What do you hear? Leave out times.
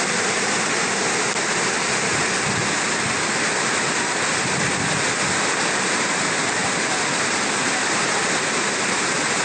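River water pouring over a low dam spillway, a steady rushing.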